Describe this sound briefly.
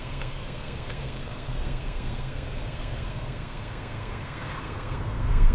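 Low rumble of a car engine running.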